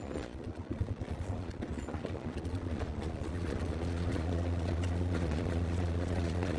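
ATV engine running as it rides along a rough dirt and gravel trail, with a fast, uneven pulsing that settles into a steadier, slightly louder hum about halfway through.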